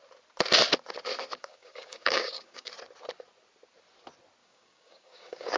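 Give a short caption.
Handling noise at close range: irregular clicks, knocks and short scrapes against the car's underside.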